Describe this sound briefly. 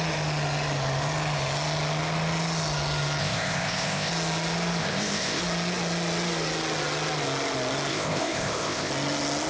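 Turbocharged International pulling tractor's diesel engine at full throttle, dragging a pulling sled, with a very high turbo whine over it. The engine pitch holds.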